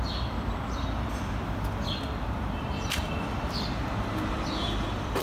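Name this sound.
bird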